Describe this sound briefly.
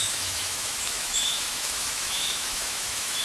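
Steady gentle rain.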